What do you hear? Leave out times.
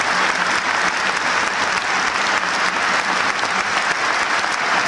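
Large stadium crowd applauding, a steady, dense wash of clapping.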